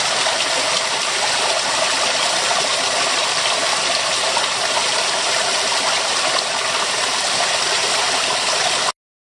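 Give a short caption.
Small waterfall of several thin streams spilling over mossy rocks and splashing into a pool.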